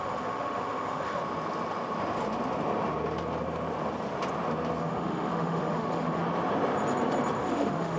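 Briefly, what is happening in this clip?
Transit bus's Cummins ISC diesel engine idling, heard from inside the bus.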